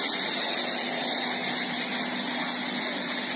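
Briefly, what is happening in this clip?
Industrial air compressor running steadily: a loud, even hiss of machine noise with a faint low hum that comes and goes.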